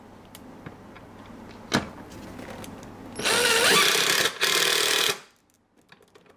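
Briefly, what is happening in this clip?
Cordless power driver running bolts into the backrest bracket of a chair seat.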